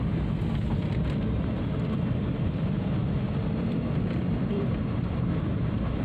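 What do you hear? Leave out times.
Steady low road and engine rumble heard from inside a moving car's cabin.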